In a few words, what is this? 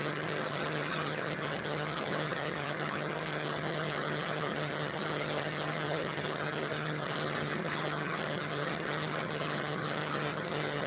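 rushing water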